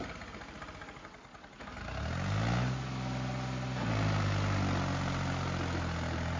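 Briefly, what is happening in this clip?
Ford tractor's diesel engine working hard under load, hauling a heavily loaded trailer.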